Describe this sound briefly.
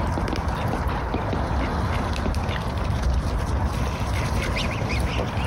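Mute swans and cygnets preening: faint rustling of feathers with scattered soft clicks as bills work through the plumage.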